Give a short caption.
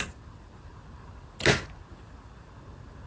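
Scissors cutting around a magazine image, irregular snips of paper with paper rustling as the page is turned and handled, and two sharp clicks along the way.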